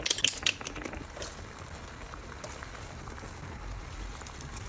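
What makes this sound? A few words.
frying pan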